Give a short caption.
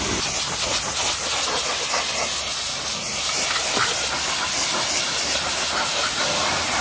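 Pressure washer jet spraying against a car's doors and lower body panels.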